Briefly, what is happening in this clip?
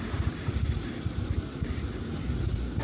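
Busy city-street ambience: steady traffic, passers-by talking, and footsteps on the pavement.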